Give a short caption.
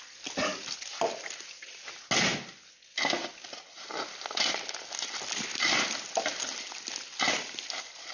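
Dishes and kitchen utensils clattering and knocking at irregular intervals, with a few louder knocks.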